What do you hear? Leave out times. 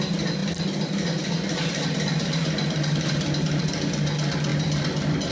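Prototype magnet-driven flywheel machine running, turned by a small electric motor.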